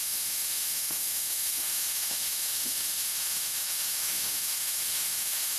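Sliced onions, carrots and green capsicum sizzling steadily in oil in a stainless steel kadai, being stir-fried until the onions turn brown, with a few light taps of a steel spatula against the pan.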